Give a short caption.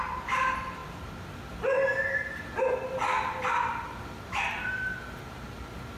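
A dog barking in short runs of two to five barks, with pauses between the runs.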